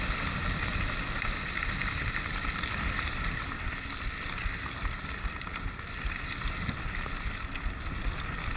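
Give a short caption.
Wind rushing over the microphone and the tyres of a rigid 29er mountain bike rolling on a gravel road during a fast descent. The first part is gusty and moderate.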